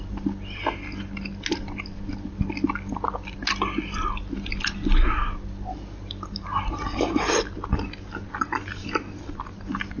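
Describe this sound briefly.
Close-miked biting and chewing of fresh fruit: irregular wet bites and mouth clicks with chewing between them, over a faint steady low hum.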